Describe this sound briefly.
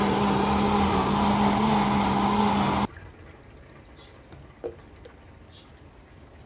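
Philips Walita blender running steadily with a hum, blending chopped oranges, beetroot and carrot in water.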